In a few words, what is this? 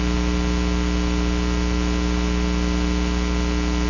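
mains hum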